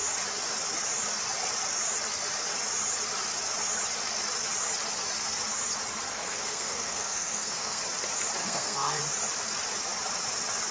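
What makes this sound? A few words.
insects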